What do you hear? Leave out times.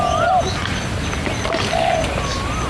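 Birds calling: short low calls repeated in twos and threes, with higher rising chirps above them. Underneath is a faint, high, rapidly pulsing tone.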